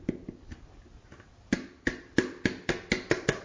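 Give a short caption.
Plastic mixing bowl being tapped to knock the last of the flour out into a stainless steel mixer bowl.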